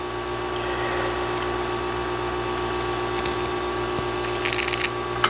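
Steady hum of a small electric motor running, with a few fixed tones in it. Near the end comes a brief crinkle of handled paper and wire, followed by a couple of light clicks.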